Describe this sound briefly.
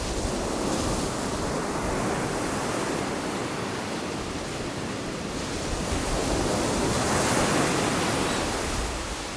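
Sea surf breaking and washing up a sandy beach among rocks.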